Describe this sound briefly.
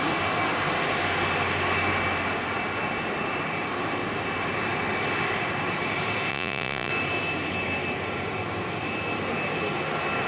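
Boeing 747-400F freighter's four Rolls-Royce RB211 turbofans running at taxi power as the jet taxis past, a steady engine noise with high whistling tones over it.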